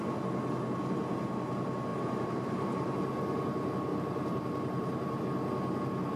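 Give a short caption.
Peterbilt semi-truck's diesel engine and road noise droning steadily inside the cab while cruising at highway speed, with a steady higher tone over the drone.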